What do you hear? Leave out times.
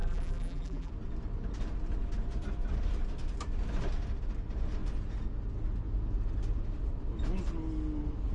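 Iveco Urbanway 12 city bus under way, heard from on board: a steady low engine and road rumble, with frequent rattles, clicks and creaks from the body and fittings.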